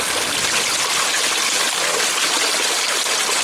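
Steady running and trickling water, an even rush with small splashy flecks. A short pitched sound rises over it near the end.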